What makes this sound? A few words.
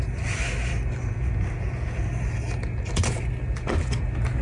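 book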